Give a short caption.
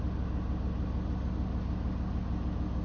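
2019 Aston Martin Vantage's twin-turbo 4.0-litre V8 idling steadily, heard from inside the cabin.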